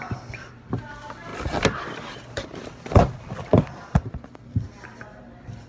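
A series of sharp knocks and bumps as things are handled and moved about, about half a dozen in all, the loudest a little after three seconds in.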